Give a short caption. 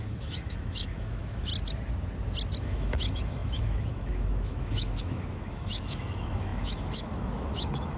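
Small birds chirping: many short, high chirps, often two in quick succession, repeating through most of the stretch.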